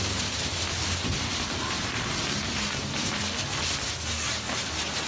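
Torito firework frame spraying sparks: a loud, steady hiss packed with rapid crackles.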